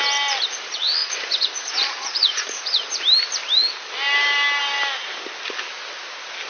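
A young farm animal bleating twice: a steady, high call about a second long at the start and again about four seconds in. Between the calls a bird sings in quick, high chirps.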